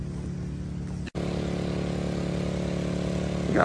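Small portable generator engine running steadily, a constant low hum, as used to power the mercury-vapour moth lights. The sound cuts out for an instant about a second in, at an edit.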